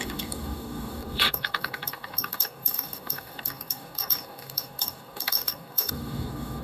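Metal fork whisking a thin sauce in a small glass bowl, clinking sharply against the glass about four times a second for roughly four and a half seconds.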